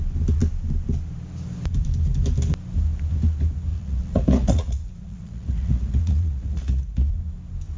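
Hand-work on a plastic HP laptop case: light clicks and knocks as Torx screws are undone and the case is handled and pried apart, with a short clatter of plastic about halfway. A steady low hum runs underneath.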